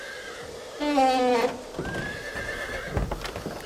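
A horse whinnies about a second in, one loud wavering call, followed by a few scattered hoof clops.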